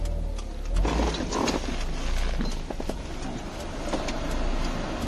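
Honda Accord's 2.4-litre four-cylinder idling with the air conditioning on, heard inside the cabin as a steady low rumble, with faint voices over it.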